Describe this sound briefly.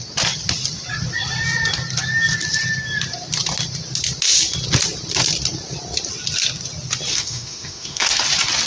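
Small wood fire crackling and popping under green bamboo cooking tubes, with sharp, irregular snaps of dry twigs as sticks are fed in.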